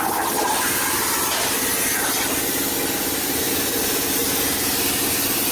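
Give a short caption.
CNC plasma cutter torch cutting sheet steel: a steady hiss of the plasma arc and compressed air over a steady low hum.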